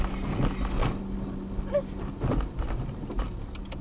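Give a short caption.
Car engine and road noise heard from inside the cabin while driving, with scattered knocks and rattles.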